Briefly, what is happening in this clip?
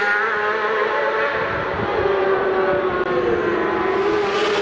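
Race motorcycles accelerating hard past one after another, engines climbing in pitch through the gears and dropping back briefly at each shift.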